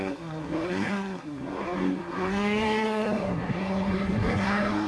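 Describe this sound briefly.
Aeroworks Extra 300 radio-controlled aerobatic plane in flight, its DLE111 twin-cylinder two-stroke petrol engine with Zimmerman canister mufflers turning a 27x10 Mejzlik propeller.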